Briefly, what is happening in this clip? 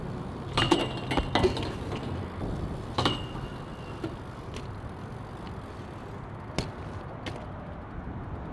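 BMX bike riding on concrete: a steady rolling rush, with sharp metal clanks from landings and hits, several of them ringing briefly afterward.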